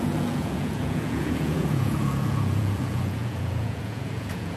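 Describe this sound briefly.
Street traffic: car and pickup engines running as they pass close by on the road.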